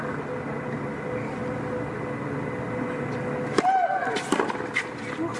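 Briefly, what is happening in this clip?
A tennis rally on a hard court.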